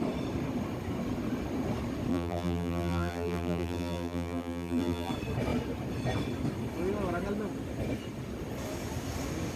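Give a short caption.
Indian Railways passenger train rolling out of a station, heard from inside a coach.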